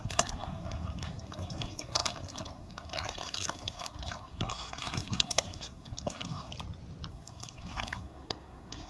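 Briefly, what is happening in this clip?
A rubber-gloved hand squelches and sloshes through a bucket of watery clay slurry, with irregular wet splashes and drips.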